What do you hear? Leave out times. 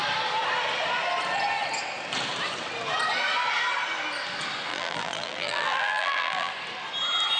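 Gym volleyball rally: many voices of players and spectators shouting and cheering, over the sharp smacks of the ball being played.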